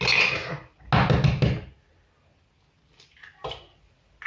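An egg knocked against the rim of a stainless steel mixing bowl: a sharp crack just after the start, then several quick knocks about a second in, followed by faint small sounds as the shell is pulled open.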